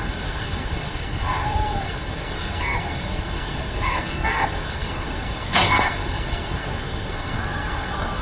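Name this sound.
bow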